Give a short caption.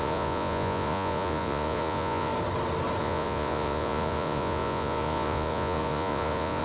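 Steady mechanical hum with a constant droning tone and no breaks: the running sound of a laser powder-bed metal 3D printer as its laser melts a powder layer track by track.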